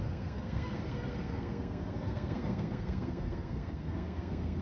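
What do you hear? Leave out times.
Freight train of enclosed autorack cars rolling past close by: a steady, loud noise of steel wheels running on the rails and the cars' bodies rattling.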